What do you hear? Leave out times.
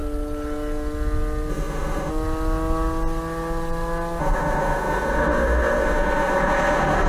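Radio-controlled model airplane's engine running steadily.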